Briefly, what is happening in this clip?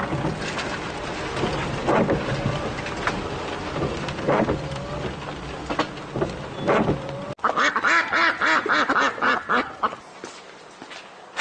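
Car windshield wipers on an intermittent setting, heard from inside the cabin.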